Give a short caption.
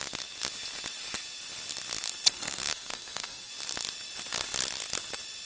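Fine 120/220 tumbling grit poured from plastic packets onto the stones in a rubber-lined tumbler barrel: a faint, steady hiss with many small scattered crackles and crinkles of the plastic packets.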